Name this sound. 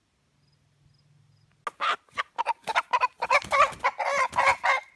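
rooster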